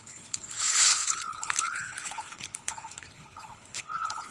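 Dry twigs and leaf litter crackling and snapping as someone pushes through brush, loudest in a rustling burst about a second in. A bird calls twice, each call a short level note that slides upward.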